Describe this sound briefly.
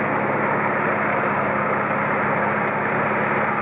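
Peterson 5000H whole-tree chipper running steadily: a continuous heavy diesel machine drone with a low steady hum.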